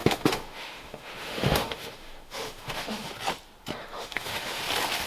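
Debris being handled by hand: a few sharp knocks and scrapes as a thin wooden board is picked up and moved, with some rustling.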